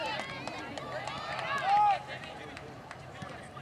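Soccer players and spectators shouting and calling out across the field, several voices overlapping, with one loud call about two seconds in.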